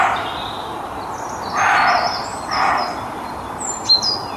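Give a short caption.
Roe deer barking.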